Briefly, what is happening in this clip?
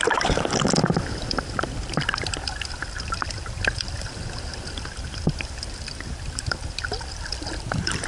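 Sea water lapping and sloshing against a kayak and the rocks close to the waterline, with scattered small splashes and knocks.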